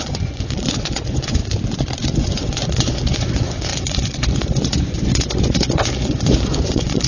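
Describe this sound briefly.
Split-wood fire crackling and popping.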